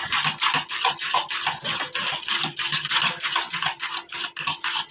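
Steel spoon beating thick gram-flour (besan) batter in a stainless steel bowl: a quick, even run of clicks and taps as the spoon strikes the bowl with each stroke, breaking off briefly near the end.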